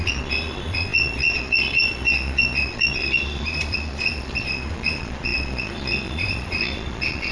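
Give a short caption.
Swallows chirping.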